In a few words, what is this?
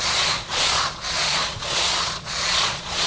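scrub brush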